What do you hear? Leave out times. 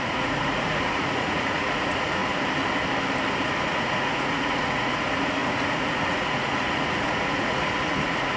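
Steady background hiss of room noise with a faint steady tone in it, unchanging throughout.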